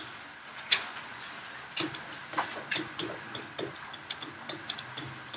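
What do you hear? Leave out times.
Irregular light taps and clicks of a stylus on a tablet screen while handwriting.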